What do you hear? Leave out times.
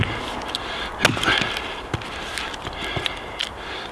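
Hatchet chopping and splitting short lengths of wood on a log.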